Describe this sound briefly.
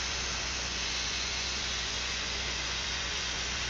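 Everlast Power Plasma 60C plasma torch cutting steel plate on a CNC table: a loud, steady hiss of the arc and cutting air.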